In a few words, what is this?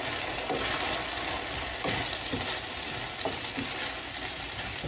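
frying pan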